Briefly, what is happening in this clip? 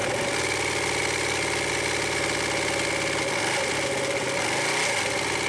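Ducati 959 Panigale's Superquadro L-twin on its stock exhaust.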